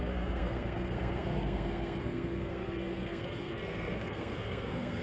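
Peak-hour road traffic at an intersection: cars driving past with a steady mix of engine and tyre noise, one engine's hum holding steady for about three seconds before fading into the general traffic.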